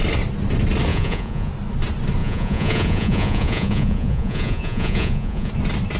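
Inside a moving bus: a steady low rumble of engine and road, with frequent short rattles and knocks from the body and fittings.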